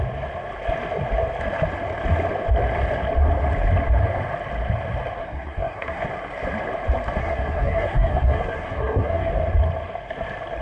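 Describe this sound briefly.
Muffled swimming-pool water noise: a steady hum under irregular low thumps and sloshing.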